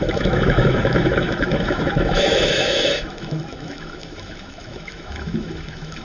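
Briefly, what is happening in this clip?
Scuba diver breathing through a regulator underwater.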